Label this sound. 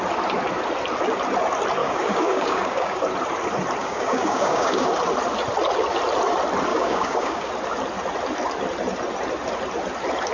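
river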